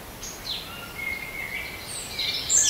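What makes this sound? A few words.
songbird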